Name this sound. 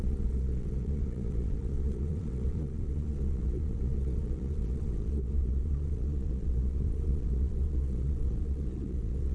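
outboard motor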